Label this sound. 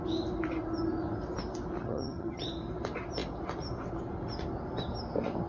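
bird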